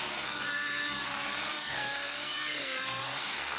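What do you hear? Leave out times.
Outrage Velocity nitro RC helicopter's glow engine and rotor running hard, the pitch rising and falling over and over as it is flown through aerobatics.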